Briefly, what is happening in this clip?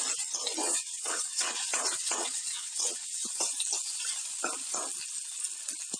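Chopped onion, ginger and garlic sizzling in hot oil in a kadhai.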